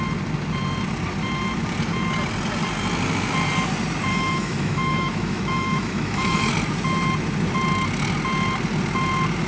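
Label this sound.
reversing alarm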